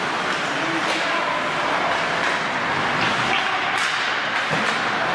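Ice hockey play in a rink: a steady din with sharp clacks of sticks and puck, the loudest about three and a half seconds in, and a few brief shouts.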